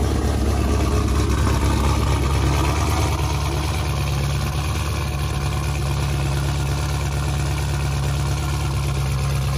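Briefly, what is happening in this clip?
Supercharged Dodge Charger V8 running through its exhaust.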